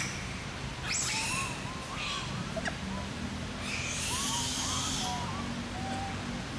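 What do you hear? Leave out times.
Animal calls.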